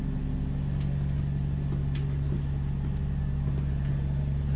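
Double-decker bus engine running with a steady low drone, heard inside the bus. A couple of faint clicks about one and two seconds in.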